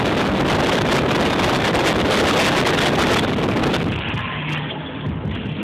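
Loud, rough wind buffeting on a phone microphone inside a moving car. About four seconds in it suddenly drops away to a quieter, steadier car noise.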